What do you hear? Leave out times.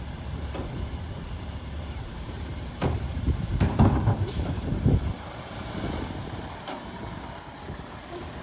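Peterbilt garbage truck with a New Way Sidewinder side-loader body pulling up to the curb.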